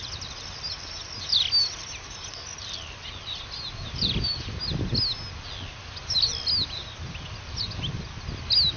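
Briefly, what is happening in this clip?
Small birds chirping and singing throughout, over the low drone of an approaching diesel locomotive, a 3TE10M with 10D100 two-stroke opposed-piston engines, that grows steadily louder.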